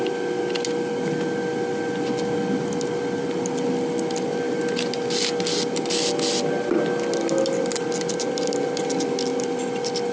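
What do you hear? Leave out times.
Hand work on the front of a bare LS V8 engine block as the oil pump is fitted and its bolts are run in: scattered light metal clicks and handling rustles.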